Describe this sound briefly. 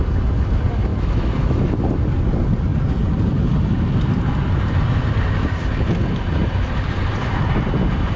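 A boat's motor running steadily, with wind buffeting the microphone.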